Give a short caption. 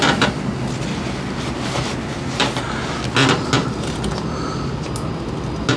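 Gloved hands working the plastic fuel-injector wiring connectors and a shop towel: a handful of short bursts of clicking and rubbing.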